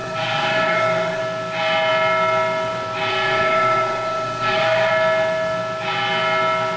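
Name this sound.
church bell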